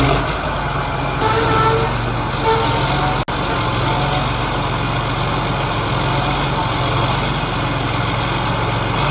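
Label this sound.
tractor engine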